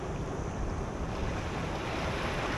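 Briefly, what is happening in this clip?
Shallow seawater washing over sand and a rock shelf, with wind buffeting the microphone.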